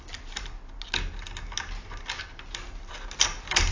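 A metal washer and acorn nut clicking against a bolt and a steel tube as they are fitted and screwed on by hand: a string of small, irregular clicks and taps, a few of them sharper about a second in and near the end.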